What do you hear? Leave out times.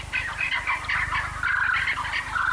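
Bush birdsong: a busy scatter of short chirps.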